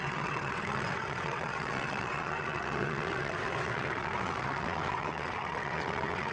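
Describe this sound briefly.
Nissan Patrol 4x4's engine running steadily at low revs as the vehicle crawls slowly up a steep, rocky track.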